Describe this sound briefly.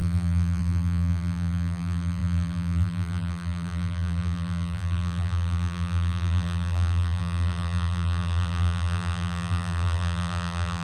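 An RK 55 tractor's engine running steadily under load while driving an IBEX TS51C drum mower through hay, heard from across the field as a low rumble.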